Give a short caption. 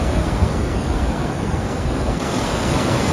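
Ocean surf: waves breaking and washing up over sand and around rocks in a steady rush.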